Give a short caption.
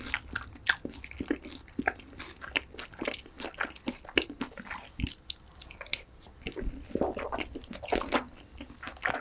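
Close-up chewing and biting of boneless seasoned (yangnyeom) fried chicken, with many irregular sharp crunches as the fried coating is bitten and chewed.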